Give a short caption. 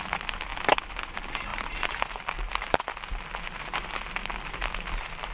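Steady rain pattering, with many scattered sharper drop hits.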